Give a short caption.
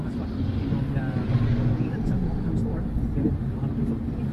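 Car in slow traffic, heard from inside the cabin: a steady low engine and road rumble, with a voice talking over it.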